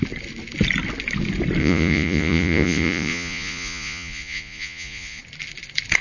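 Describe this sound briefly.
Scuba diver breathing through a regulator underwater.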